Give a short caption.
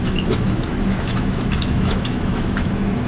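Close-up wet chewing of spoonfuls of mango and blueberries in liquid, with scattered sharp clicks, over a steady low hum.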